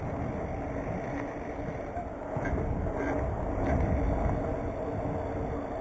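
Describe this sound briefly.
Wind blowing on the microphone of a camera riding on a BMX bike, over the steady rolling noise of its tyres on asphalt.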